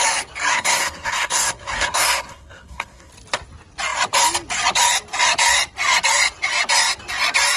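Block of ice scraped back and forth over the blade of a manual ice shaver, a rhythmic rasping of about three strokes a second, with a pause of about a second a third of the way through.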